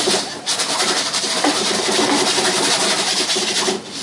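Bristle brush scrubbing oil paint onto a stretched canvas: a steady, scratchy hiss that pauses briefly about half a second in, then carries on.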